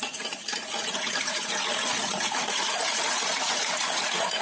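A steel hand churner (mathni) is being spun back and forth in a glass bowl of thick curd, milk and ice cubes to churn lassi by hand. It makes a fast, dense clicking and splashing that grows louder over the first second or two, then runs steadily.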